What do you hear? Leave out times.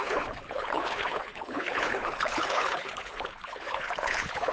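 Shallow creek water splashing and sloshing in uneven bursts as a hooked European carp is played and drawn into the shallows.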